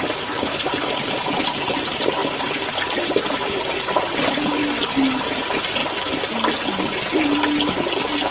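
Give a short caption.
Steady rush of flowing water.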